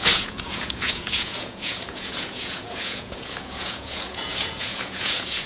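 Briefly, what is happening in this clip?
Hands rolling a rope of fuchka (pani puri) dough back and forth on a cloth.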